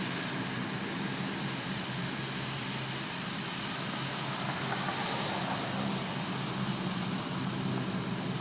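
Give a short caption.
The four Allison T56 turboprop engines of an RCAF CC-130H Hercules running while it taxis.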